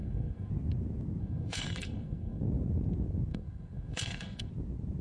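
Two shots from a CO2 blowback paintball pistol (Umarex Glock 17 Gen5, calibre .43), about two and a half seconds apart. Each is a sharp crack followed a fraction of a second later by a fainter click. Wind rumbles on the microphone throughout.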